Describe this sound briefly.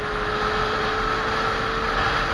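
Motorcycle riding at steady speed, its engine running under a constant drone, with wind and road noise.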